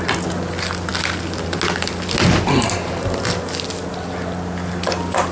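Wet cracks and snaps of a gray wolf's lower jaw being forced past its hinge and cut free of the skull, with one louder crack about two seconds in and three quick snaps near the end. The jaw is tough and resists coming off.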